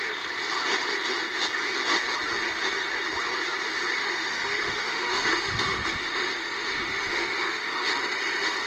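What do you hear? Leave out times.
AM radio reception with no programme: steady static and hiss, with a few low rumbles.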